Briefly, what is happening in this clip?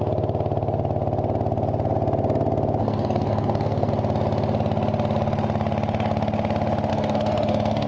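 Small motorboat's engine running steadily under way, a constant hum of even tones with water rushing past the hull.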